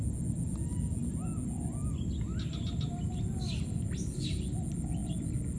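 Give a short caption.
Baby monkeys giving many short coos that rise and fall, over a steady low rumble and a steady high whine.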